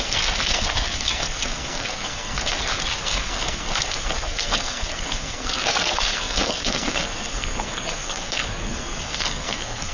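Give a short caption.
Water splashing and sloshing irregularly as a hand scrubs muddy plastic toys under shallow river water.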